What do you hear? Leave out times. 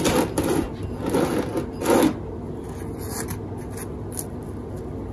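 Donut holes being shaken in a glass bowl of cinnamon sugar: a thump as they drop in.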